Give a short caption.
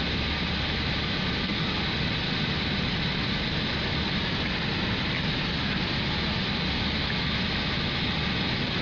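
Steady rush of airflow and engine noise in the cockpit of an Airbus A321 climbing after takeoff.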